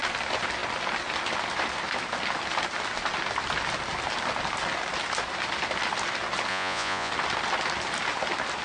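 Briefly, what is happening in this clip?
Steady rain falling, an even hiss and patter.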